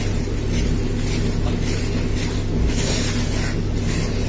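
Whisk stirring thick cake batter in a plastic bowl: soft, irregular scraping strokes as flour is beaten into the batter to work out lumps. A steady low hum lies underneath.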